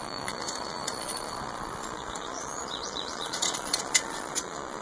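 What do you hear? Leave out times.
Metal grill tongs clicking against a charcoal grill's grate as grilled meat is lifted off.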